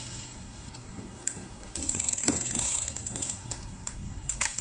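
Shimano level-wind sea-fishing reel being worked by hand, its mechanism clicking like a ratchet: a few scattered clicks at first, then a run of rapid clicking from about two seconds in.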